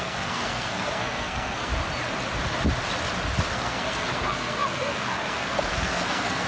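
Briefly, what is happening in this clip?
Small lake waves lapping and washing on a sandy shore.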